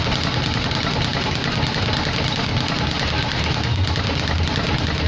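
Speed bag being punched nonstop, rebounding off its platform in a fast, even rattle of many hits a second.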